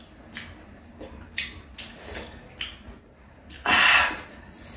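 Soft wet squishing and small ticks of bare hands pulling apart boiled armoured suckermouth catfish, with one loud, breathy exhale about four seconds in.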